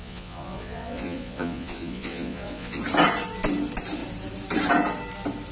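Chopped onions sizzling in hot oil in a metal kadai, being fried until brown. A flat metal spatula stirs them, scraping against the pan in repeated strokes from about half a second in, loudest around the middle and again near the end.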